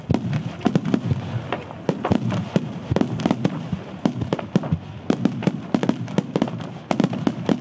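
Japanese starmine fireworks barrage: aerial shells launching and bursting in rapid succession, a dense string of sharp bangs several a second.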